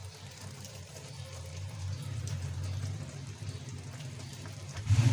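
Steady low rumble with a faint hiss over it, growing louder near the end.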